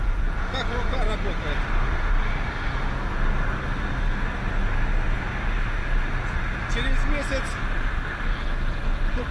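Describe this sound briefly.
Steady wind rumble on the microphone of a camera carried at a brisk walk, with a few sharp clicks and brief snatches of voice.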